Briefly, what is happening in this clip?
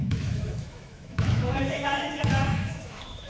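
A basketball bouncing on a hard indoor gym court during a game, with players' and spectators' voices throughout.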